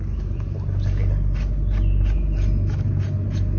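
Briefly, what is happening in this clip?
Premixed two-stroke fuel being poured from a plastic bottle into a small engine's fuel tank, with a run of light crackling clicks from the bottle, over a steady low rumble.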